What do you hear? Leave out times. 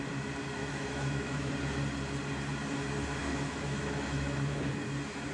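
Diesel locomotives of a coal train running steadily, a low hum with several steady tones over a haze of wind noise.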